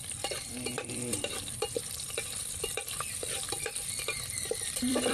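Whole spices sizzling in hot oil in a pressure cooker, stirred with a metal spoon. The spoon gives many sharp clicks and scrapes against the pot.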